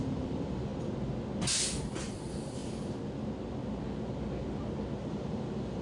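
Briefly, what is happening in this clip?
Vienna U-Bahn U2 train heard from inside the car: a steady low rumble.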